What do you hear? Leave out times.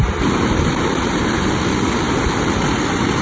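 Sea waves breaking and washing up the beach in a steady, continuous rush, with wind rumbling on the microphone.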